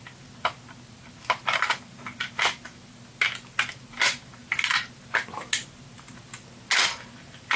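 Irregular light plastic clicks and clacks as a toy foam blaster's plastic shell and a 3D-printed rail are handled and lined up, the loudest clack about six and a half seconds in.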